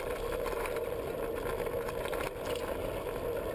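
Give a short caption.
Steady rushing noise of a Diamondback hardtail 29er mountain bike running fast downhill on a dirt trail: tyres on dirt and wind on the camera's microphone.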